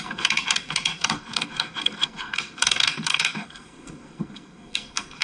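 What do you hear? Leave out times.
Hands handling small parts inside an open power amplifier.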